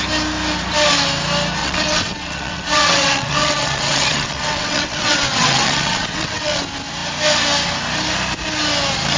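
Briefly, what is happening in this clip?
Riding lawnmower engine running continuously, its pitch wavering as the mower is driven, with indistinct voices of onlookers over it.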